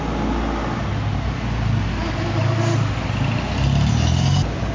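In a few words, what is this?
vehicle engine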